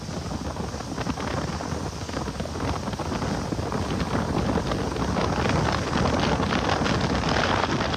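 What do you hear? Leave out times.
Steady wind noise buffeting the microphone of a boat under way, mixed with the run of its motor and water along the hull, growing slightly louder across the stretch.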